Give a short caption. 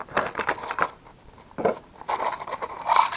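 Clear plastic packaging case crackling and clicking as it is pulled off a micro quadcopter and handled.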